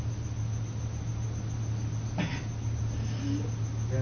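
A steady low hum, with a faint steady high whine above it and one short sound about two and a half seconds in.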